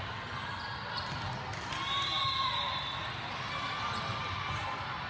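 Echoing voices of volleyball players and spectators calling out in a large gym during a rally, with one louder call about two seconds in, and the thuds of the volleyball being served and played.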